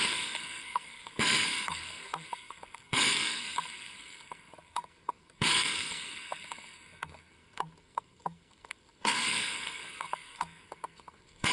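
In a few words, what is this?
rifle shots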